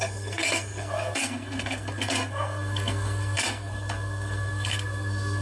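Aluminium pressure cooker lid being put in and closed: a series of metallic clanks and knocks, some briefly ringing, over a steady low hum.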